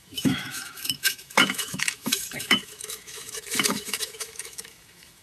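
Folded paper slips rustling and sliding inside a glass jar as fingers rummage through them, with several sharp clicks and taps against the glass. The rummaging stops about a second before the end.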